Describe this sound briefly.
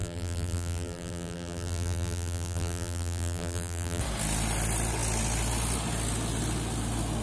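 Diesel tractor engine running steadily under load while a rear rotary tiller ploughs a paddy field, growing louder as it comes close.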